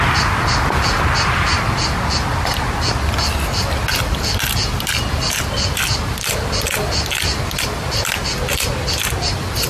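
A hand pepper mill is twisted over a plate, grinding in short crunchy strokes about twice a second from about three seconds in. Insects chirp in a steady high pulse behind it.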